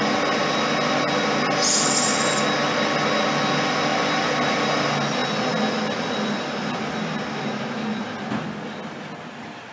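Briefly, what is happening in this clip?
Colchester lathe running steadily.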